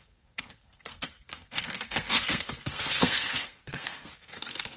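A knife slitting the packing tape on a sealed cardboard case, with tape and cardboard scraping and rustling in a few short spells, the longest from about one and a half to three and a half seconds in.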